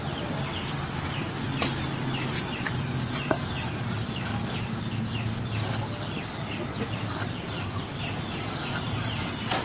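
Birds chirping in the background, many short falling chirps, over a low steady hum. A few soft knocks come from a cleaver slicing through pig ear onto a wooden chopping board.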